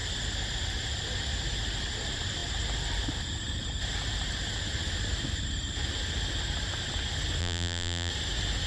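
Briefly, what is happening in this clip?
Steady, high insect chorus of a forest canopy.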